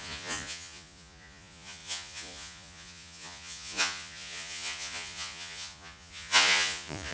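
Plastic sleeve around a rolled sticker sheet being handled and pulled open: a few faint rustles and taps, then a burst of plastic crinkling lasting about a second near the end. A low steady hum sits underneath.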